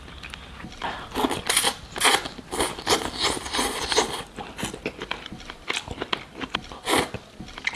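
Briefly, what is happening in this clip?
A person eating malatang close to the microphone: wet chewing and crunching of noodles and vegetables, with the clicks of chopsticks against the ceramic bowl.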